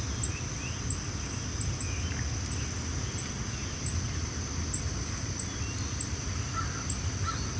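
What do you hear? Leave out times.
Outdoor ambience: birds calling now and then.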